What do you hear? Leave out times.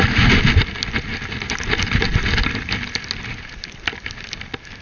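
Skis running through deep powder snow, heard from the skier's own action camera.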